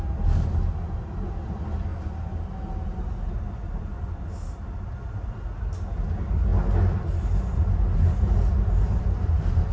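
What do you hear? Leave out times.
Docklands Light Railway train running on elevated track, heard from inside the front car.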